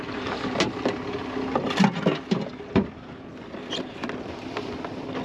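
Irregular knocks, clicks and scrapes of mud crabs and gear being handled in a small boat, over a faint steady hum.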